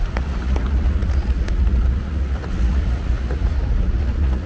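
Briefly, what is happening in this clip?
Rain falling on wet pavement, with wind buffeting the microphone in a heavy, uneven rumble and scattered sharp ticks of drops.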